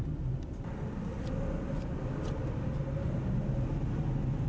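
Steady low rumble of a car's engine and tyres heard from inside the cabin while driving in traffic.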